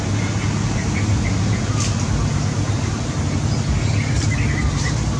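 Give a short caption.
Steady low rumble of distant road traffic, with a few faint high chirps over it.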